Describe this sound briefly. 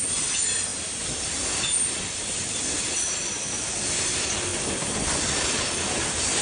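Loaded coal hopper cars of a freight train rolling past, steel wheels clacking over the rail joints, with high-pitched wheel squeal coming and going.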